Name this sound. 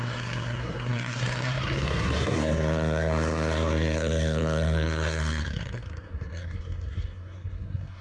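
propeller plane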